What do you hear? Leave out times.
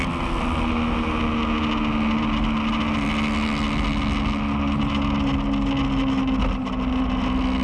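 Sport motorcycle engine running at a steady high speed on a race track.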